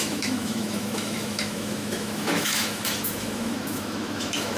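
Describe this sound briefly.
Kitchen clatter.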